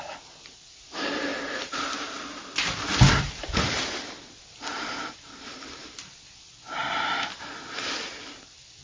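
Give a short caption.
A person breathing heavily and close to the microphone, in several long, noisy breaths.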